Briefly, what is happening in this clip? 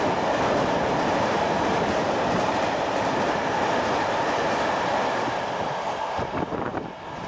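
Freight train running through a station behind an electric locomotive: the locomotive approaches with some steady tones.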